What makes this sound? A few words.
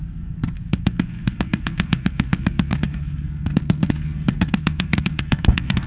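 machine gun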